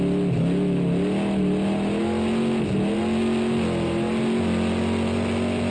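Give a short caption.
Dirt-track stock car's engine heard from inside the cockpit under race power.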